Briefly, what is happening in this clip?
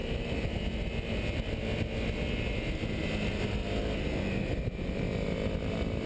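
Honda CRF250M's single-cylinder four-stroke engine being ridden hard on track, its pitch climbing again and again as it accelerates and dropping back for the corners. Heavy wind rush on the camera microphone runs underneath.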